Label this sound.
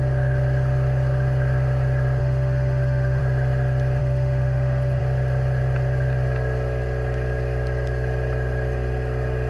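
outboard motor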